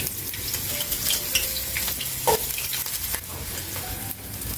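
Chopped red onion and garlic sizzling steadily in hot sunflower oil in a frying pan, with scattered sharp crackles.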